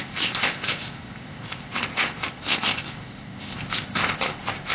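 A deck of tarot cards being shuffled by hand: quick crisp snaps of cards in three runs, with short pauses between them.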